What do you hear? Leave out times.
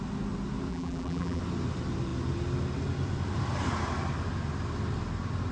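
Car driving in city traffic.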